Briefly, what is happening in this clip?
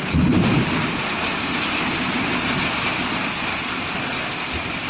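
Thunder in a storm over a steady hiss of rain.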